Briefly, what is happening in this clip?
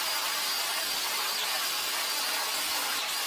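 High-pressure sewer jetter spraying water through its hose nozzle to flush a blocked drain line, a loud steady hiss.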